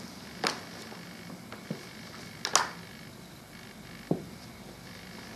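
A handful of short, sharp taps and clicks at irregular spacing over faint room hiss. The loudest is a quick double click about two and a half seconds in.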